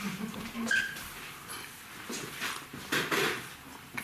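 A man drinking sparkling water from a paper cup, heard as a few short, soft sipping sounds. There is a brief high squeak about a second in.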